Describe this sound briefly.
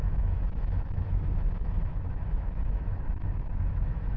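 Steady low rumble of a car driving at speed on a paved road, road and drive noise picked up from inside the moving car.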